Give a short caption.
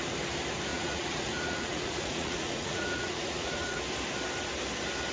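Compact street sweeper running, its engine and suction fan giving a steady rushing noise as the spinning side brush sweeps along a concrete kerb.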